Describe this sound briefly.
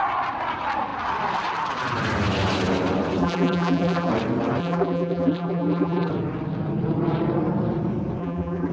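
BAE Hawk T1A jet trainer's single Rolls-Royce Turbomeca Adour turbofan running as the jet flies its display overhead.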